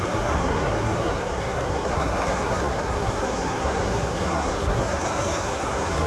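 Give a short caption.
Sea waves washing and splashing against low rocks at the shoreline: a steady surf hiss over a low rumble, with no single crash standing out.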